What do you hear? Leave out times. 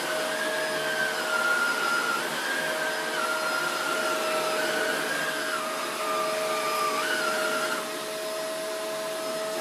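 Shark Rotator Powered Lift-Away upright vacuum cleaner running while pushed over carpet. Its motor gives a steady whine.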